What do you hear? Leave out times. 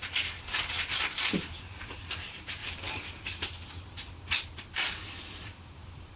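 Matches rustling and clicking in a small cardboard matchbox as it is opened and handled.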